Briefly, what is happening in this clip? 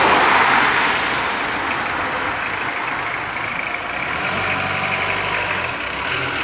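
Light fire truck driving past close by.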